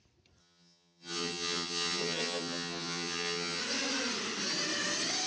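A loud burst of many voices at once, a mass shout or roar from a choir, begins suddenly about a second in and holds for about five seconds. Before it, near silence.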